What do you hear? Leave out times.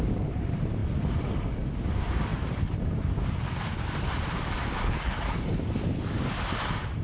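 Wind buffeting the camera's microphone as the skier descends at speed, a steady low rumble.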